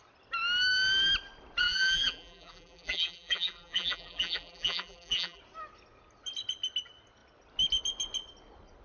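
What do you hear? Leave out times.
Bald eagle giving alarm calls at an intruding eagle overhead: bursts of loud, high, sharp chirping and chattering notes, some rising in pitch, in fast runs.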